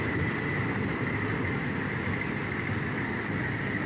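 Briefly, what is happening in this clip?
Passenger coaches of a departing train rolling past on the rails.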